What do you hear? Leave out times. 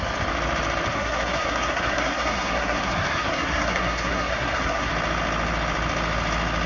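2015 Bobcat T590 tracked skid steer's 66 hp diesel engine running at idle.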